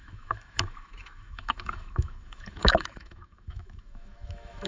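Sea water lapping and splashing around a camera at the surface, with irregular slaps as small waves break over it.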